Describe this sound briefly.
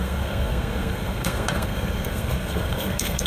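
Small sharp clicks and taps of a stainless steel rebuildable dripping atomizer's parts being handled as its drip tip is worked out.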